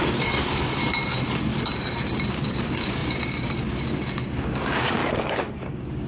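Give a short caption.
A plastic cereal bag crinkling and rustling.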